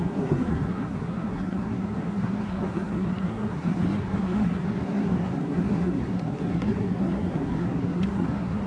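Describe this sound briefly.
Steady engine and road noise inside a moving car's cabin, a low even drone that holds without change.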